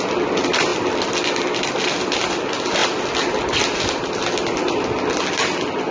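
Thin clear plastic of a face shield and its packaging crinkling and crackling as it is handled and its protective film is peeled, with two sharper crackles, about half a second in and near the end, over a steady background noise.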